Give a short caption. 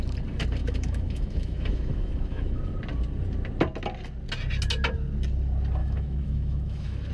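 Fishing boat's engine running steadily with a low drone, with a few sharp knocks and clatters on deck over it.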